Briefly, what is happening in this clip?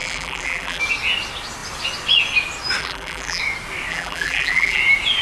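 Garden birdsong: several birds chirping and trilling at once, with many short overlapping calls.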